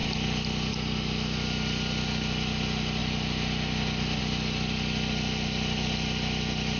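An engine running steadily at idle, a constant unchanging hum.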